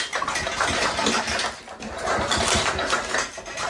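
Motorized bicycle's engine and chain being turned over by hand to check for spark at the removed plug: irregular mechanical clicking and ratcheting, busier in the second half.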